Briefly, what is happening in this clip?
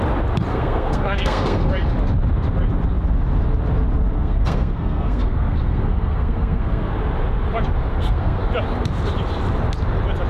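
Steady low rumble of wind on an outdoor microphone, with occasional sharp knocks of a football being kicked and faint distant calls from the players.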